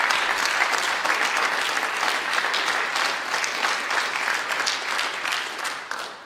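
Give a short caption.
Audience applauding.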